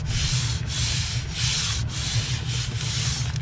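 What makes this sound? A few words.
paper rubbing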